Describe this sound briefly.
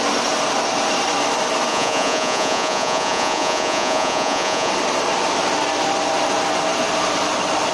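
HDPE plastic granule-making machinery running steadily: extruder and strand pelletizer giving an even, loud mechanical whir with a few constant whining tones in it.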